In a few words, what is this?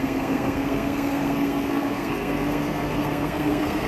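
folding machine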